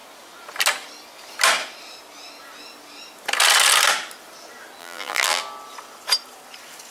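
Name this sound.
train controller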